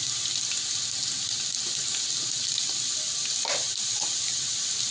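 Chopped garlic and ginger frying in hot oil and ghee for a tadka: a steady sizzle with scattered small pops, and one brief louder sound about two-thirds of the way through.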